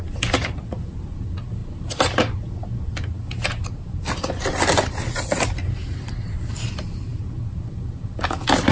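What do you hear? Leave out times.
Hands handling a VHS tape in its cardboard slipcover.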